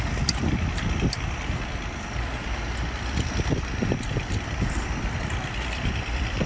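Steady low rumble, with a few brief soft mouth sounds over it as a man chews sea-snail meat.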